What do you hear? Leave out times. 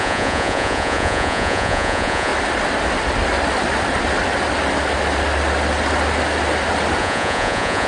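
Fast, shallow mountain river running over a stony bed: a steady, even rush of water.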